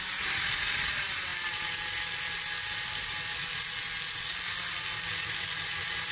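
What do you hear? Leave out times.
Electric angle grinder running with a 120-grit flap sanding disc pressed against a steel axe head: a loud, steady motor whine over a grinding hiss, its pitch wavering slightly as the pressure on the disc changes.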